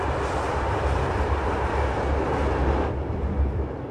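Steady low rumble of a moving vehicle heard from inside, with a higher hiss over it that drops away about three seconds in.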